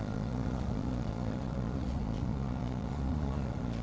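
Cabin sound of a moving Class 158 diesel multiple unit: a steady low drone from its underfloor diesel engine, mixed with wheel and rail noise and a few faint ticks.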